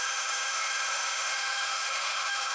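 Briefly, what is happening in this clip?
Milling machine spindle running as a high-speed steel end mill cuts across a small dog clutch blank, throwing chips: a steady whine with several held tones.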